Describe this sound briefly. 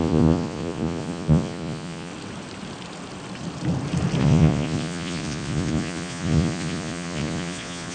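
Thunderstorm: steady rain falling throughout, with two rolls of thunder.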